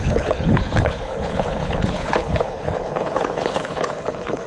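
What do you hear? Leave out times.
Onewheel XR electric board rolling along a dirt trail: a steady hub-motor hum under frequent crunches, cracks and snaps from the tire going over dirt and twigs, with low wind rumble on the microphone.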